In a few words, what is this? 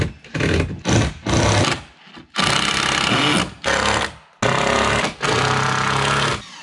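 impact driver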